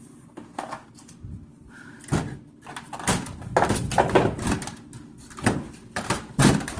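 Irregular clicks, knocks and scraping of plastic engine splash covers and the wheel-well liner being handled and pulled loose by hand.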